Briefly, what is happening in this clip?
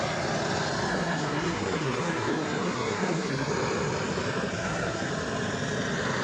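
A gas blowtorch burning with a steady rushing noise.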